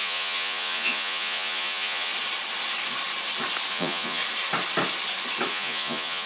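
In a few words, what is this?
hiss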